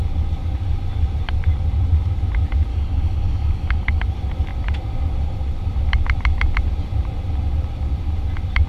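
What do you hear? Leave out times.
Boeing 737 jet engine and airflow noise heard inside the passenger cabin during the descent on approach.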